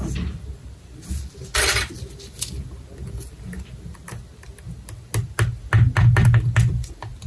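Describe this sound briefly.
Light, scattered clicks and short scrapes of small tools and plastic parts being handled on a Samsung Galaxy J7 Max being taken apart.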